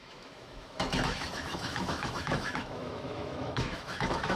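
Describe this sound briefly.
Kitchen knife chopping fresh basil on a cutting board.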